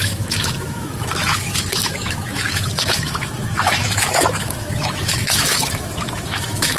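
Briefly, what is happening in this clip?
Floodwater in a waterlogged field trickling and sloshing, with frequent irregular small splashes over a steady low rumble.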